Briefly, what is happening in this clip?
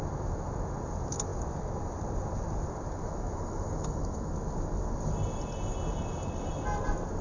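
Steady road and engine noise of a car driving along, heard from inside the cabin.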